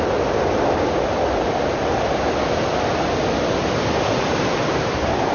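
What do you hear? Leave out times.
Sea surf breaking on a rocky shore, mixed with wind: a steady rushing noise that ebbs and swells slightly.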